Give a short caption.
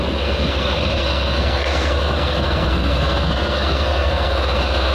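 Fendt 930 Vario tractor's six-cylinder diesel engine running steadily under load as it pulls a reversible plough through heavy soil.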